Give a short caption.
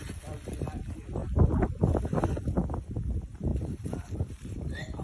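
Indistinct voices close to a phone microphone, with a rumbling noise on the microphone underneath.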